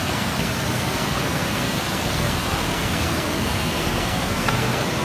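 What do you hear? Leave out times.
Steady, even hiss of background ambience inside a large glasshouse conservatory, with a faint murmur of visitors.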